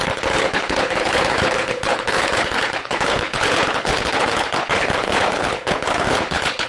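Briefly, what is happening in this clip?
Strings of firecrackers going off in a continuous, rapid crackle of bangs.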